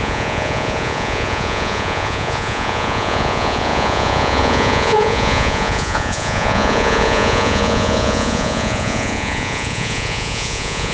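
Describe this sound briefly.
Heavy diesel trucks running and pulling away one after another in a convoy, with a steady low engine drone.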